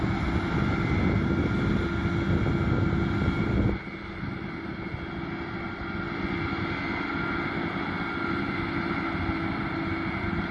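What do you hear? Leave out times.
Krone Big X 630 self-propelled forage harvester chopping grass, its engine and chopping drum making a steady hum with a whine over it, with the Fendt tractor and trailer running alongside.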